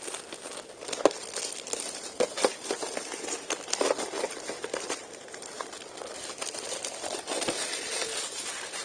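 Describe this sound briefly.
Plastic shrink-wrap being torn and peeled off a factory-sealed VHS tape, crinkling with irregular sharp crackles and snaps.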